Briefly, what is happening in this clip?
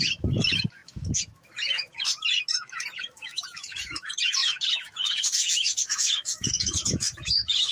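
A flock of budgerigars chattering: many overlapping chirps and squawks with hardly a break. A low rumbling noise comes and goes a few times.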